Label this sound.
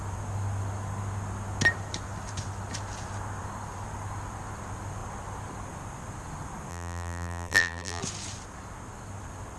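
kubb baton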